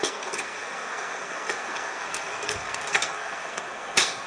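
Bell & Howell Robomatic slide projector's cooling fan motor running steadily, with a few light handling clicks and one sharp click about four seconds in.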